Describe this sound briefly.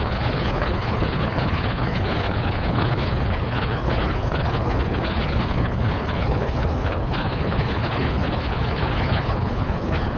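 Steady wind rush on the microphone over the running noise of a moving vehicle, heaviest at the low end and unchanging throughout.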